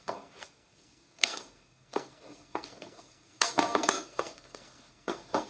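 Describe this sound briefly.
Small cardboard box being opened by hand: a few light clicks.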